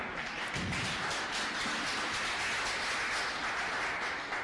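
Audience clapping, a dense even patter that dies away near the end.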